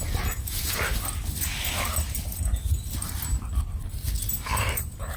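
A dog playing with a rope toy in grass: faint, irregular short breathy puffs and rustles as it mouths and shakes the toy.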